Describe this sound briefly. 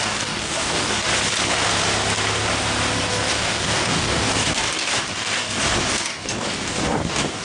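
High-reach demolition excavator tearing into a brick-and-timber building: timber splintering and cracking, with repeated knocks of falling debris over the machine's steady engine hum.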